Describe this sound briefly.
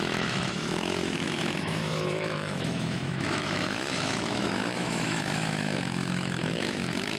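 Several motocross dirt bike engines revving hard, pitch rising and falling again and again as they accelerate and shift around the track.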